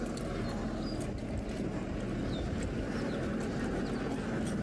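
Wind buffeting the phone's microphone: a steady, loud, irregular low rumble, with a few faint high bird chirps.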